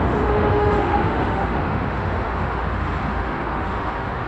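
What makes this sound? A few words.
vehicle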